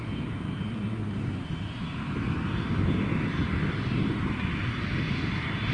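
Diesel engine of a John Deere tracked tractor running steadily under load as it pulls a seed drill, a continuous low drone.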